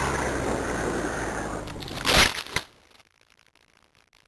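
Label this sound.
model aircraft motor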